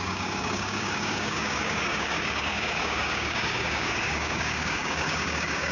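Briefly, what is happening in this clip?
Hino Dutro dump truck's diesel engine running as the truck drives slowly past at close range.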